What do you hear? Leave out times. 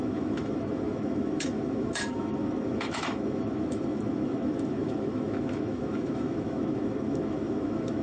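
Forge running with a steady rushing noise, with a dozen or so sharp metal clicks and clinks at irregular intervals as a steel letter stamp is handled and set in a pair of vise grips.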